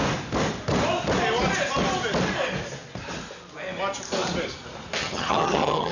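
Several heavy thuds of wrestlers' bodies hitting the ring canvas, with voices talking throughout.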